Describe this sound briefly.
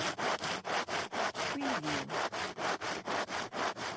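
Hand saw cutting through a piece of wood in fast, even back-and-forth strokes.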